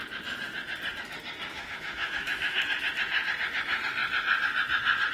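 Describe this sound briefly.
H0 Märklin model steam locomotive and passenger coaches running on track: a steady whirring rattle of motor and wheels.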